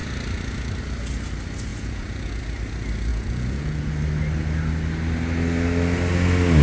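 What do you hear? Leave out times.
Passing road-vehicle engines, a steady low rumble.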